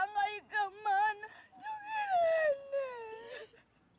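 A child wailing in tears: a run of high, wavering cries, the last one long and falling in pitch, dying away near the end.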